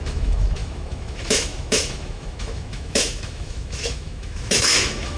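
Airsoft guns firing single shots: about five sharp snaps spaced roughly a second apart, the loudest a quick double near the end.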